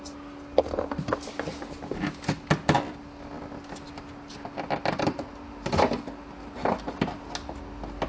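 Light plastic clicking and scraping as a BMW E60's spring-loaded side marker light is pushed back against its clip and worked out of the fender, in three short flurries of small clicks.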